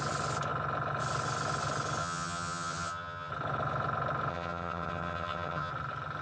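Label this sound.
airbrush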